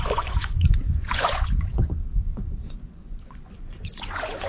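Kayak paddle strokes through calm water, a swish of water with each stroke about once a second, growing quieter in the last couple of seconds.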